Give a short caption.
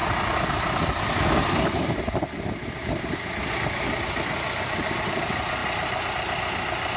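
A Case IH JXU 105 tractor's diesel engine runs steadily, pulling a Gaspardo pneumatic seed drill.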